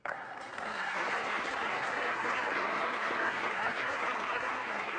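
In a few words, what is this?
audience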